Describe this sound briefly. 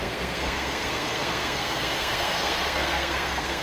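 Diesel trains at a station: a steady low diesel engine hum.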